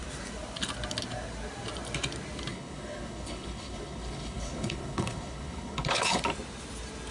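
Small scattered clicks and scrapes of a precision screwdriver and fingers on a camera's metal lens-shutter ring, with a louder half-second rattle of handling about six seconds in.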